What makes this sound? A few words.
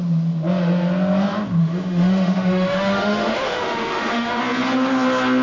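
car engine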